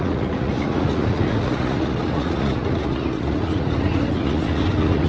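Tour coach driving along a road, heard from inside the cabin: a steady engine drone with a constant low hum under an even wash of road and tyre noise.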